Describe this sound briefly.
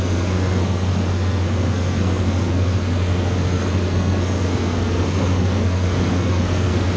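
Light aircraft's piston engine and propeller droning steadily in level flight, heard inside the cockpit as a loud, unchanging low hum.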